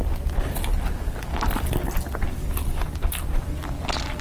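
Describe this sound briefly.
Close-miked eating: a person chewing and smacking on mouthfuls of spiced rice and meat eaten by hand, with many short, wet mouth clicks.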